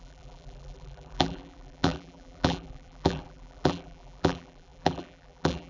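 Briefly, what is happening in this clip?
A hammer striking the wheel and axle of a riding lawn mower being taken apart for scrap.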